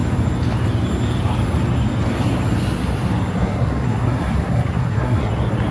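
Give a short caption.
Steady low rumble and hum of motor vehicle noise, without pauses or sudden events.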